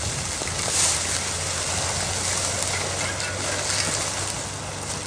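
Steady low hum of distant road traffic, with soft rustling footsteps through dry grass.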